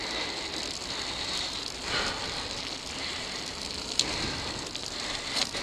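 Mountain bike rolling fast on dirt singletrack: a steady crackling rush of tyres on packed dirt and grit mixed with wind, with a couple of sharp clicks from the bike over bumps.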